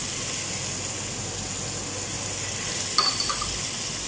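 Spiced chicken pieces sizzling steadily in oil in a pot, a soft even hiss, with a couple of small clicks about three seconds in.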